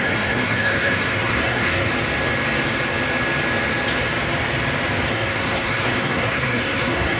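Steady mechanical hum with a high hiss over it, from the running equipment around a commercial deep fryer. The hiss grows a little louder near the end.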